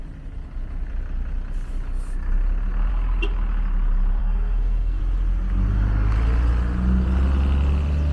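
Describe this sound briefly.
City street traffic: car and truck engines running, a steady low rumble that grows louder several times as vehicles come close.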